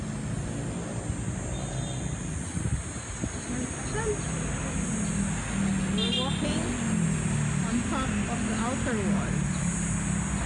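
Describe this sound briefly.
Outdoor city-park ambience: a steady high insect drone.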